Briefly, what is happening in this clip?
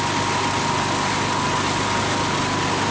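18 HP diesel engine driving a multi-blade plastic and paper grinder, running steadily with a constant high whine over the engine noise.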